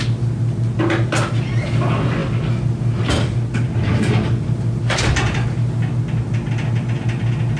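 A steady low hum with a few short knocks or clunks over it, the loudest about three seconds in and another about five seconds in.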